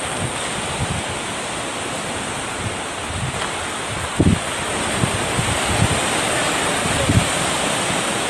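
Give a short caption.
Surf washing onto a pebble beach, with wind buffeting the microphone.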